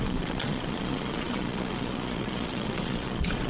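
Steady low background noise with a few faint clicks.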